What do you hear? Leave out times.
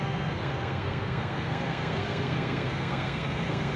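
Motorcycle riding through city traffic: the bike's engine running steadily under wind rush, with the surrounding cars and motorcycles.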